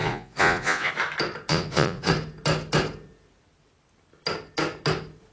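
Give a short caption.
Hammer blows on steel parts of a Babetta moped engine at the sprocket and shaft.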